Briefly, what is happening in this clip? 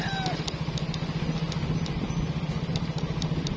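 Motorcycle engine running steadily while riding along, a low, even drone with rapid firing pulses.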